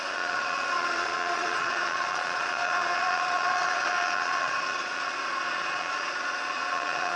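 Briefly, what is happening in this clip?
TCM 706 compact loader's engine running.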